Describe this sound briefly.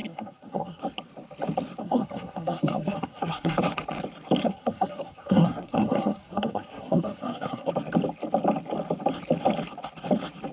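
Water splashing and slapping against the hull of a plastic sit-on-top kayak as it moves across choppy water.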